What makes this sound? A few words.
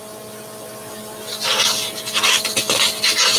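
rustling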